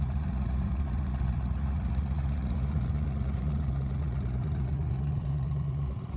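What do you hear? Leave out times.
Twin-turbo Pontiac GTO V8 idling.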